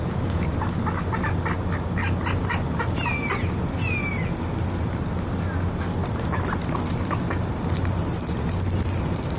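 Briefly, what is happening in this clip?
Mallard ducks feeding on scattered popcorn: clusters of quick pecking clicks and a few short calls over a steady low hum.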